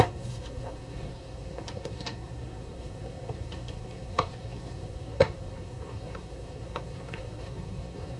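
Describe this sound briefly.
Irregular clicks, taps and small knocks of parts being handled inside an opened Mac mini (mid-2011) case as pieces are fitted and set down, over a low steady hum.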